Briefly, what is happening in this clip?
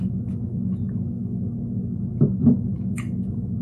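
Small wet mouth sounds of a man sipping gin and working it over his palate.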